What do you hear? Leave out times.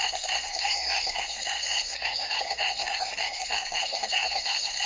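Night forest ambience: a chorus of frogs calling in rapid, evenly repeated pulses over a steady high-pitched drone.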